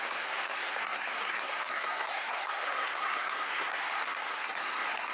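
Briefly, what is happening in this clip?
Audience applauding steadily, a dense mass of clapping with sharp individual claps standing out and a few voices calling out above it.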